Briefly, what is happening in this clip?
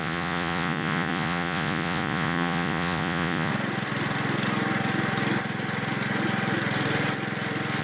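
Gravely walk-behind tractor engine running steadily under load, driving a chain trencher whose digging chain keeps up a fast, even clatter as it cuts through soil.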